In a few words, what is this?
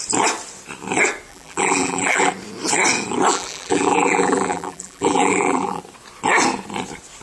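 dog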